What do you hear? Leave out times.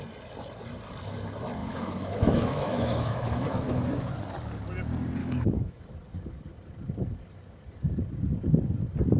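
Four-wheel-drive engines revving and labouring as the vehicles crawl through deep mud and standing water, the engine note rising and falling with the throttle.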